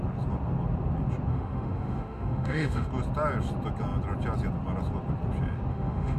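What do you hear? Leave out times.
Cabin noise of a Toyota Land Cruiser Prado 150 with the 2.8 four-cylinder turbodiesel at highway speed, around 110–135 km/h: a steady low drone of engine, tyres and wind, heard from inside the car.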